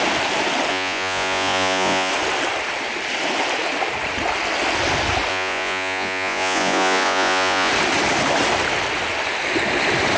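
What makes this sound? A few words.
waves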